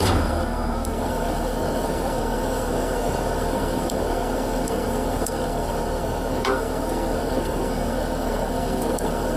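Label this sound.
skid steer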